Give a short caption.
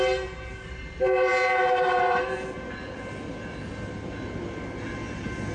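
Metrolink commuter train's horn sounded for a grade crossing.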